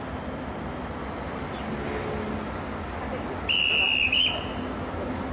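A loud, high-pitched whistle blast about three and a half seconds in, just under a second long, with a short second note at its end, as a train approaches.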